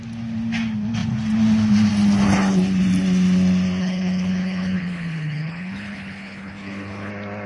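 Peugeot 106 XSI rally car engine running hard at high, steady revs as the car goes by on the stage, loudest about two to four seconds in. The revs dip briefly and pick up again about five and a half seconds in, then the sound fades as the car draws away.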